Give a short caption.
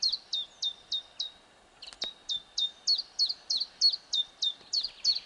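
Four songbirds sing one after another. First a thrush nightingale, with loud, varied phrases of rapid clicks and rattles.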